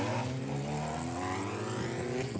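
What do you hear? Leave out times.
A motorcycle engine revved several times, its pitch rising and falling.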